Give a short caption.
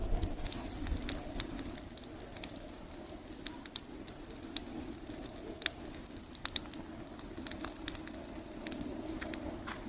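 Dry hay burning, crackling with scattered sharp pops and snaps.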